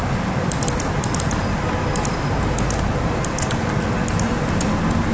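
Computer keyboard typing: scattered key clicks in a bunch from about a half to two and a half seconds in and again near the end, over a steady low hum.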